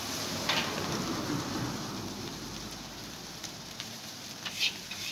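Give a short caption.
Chicken fried rice sizzling in a hot wok as it is stir-fried with a metal spatula.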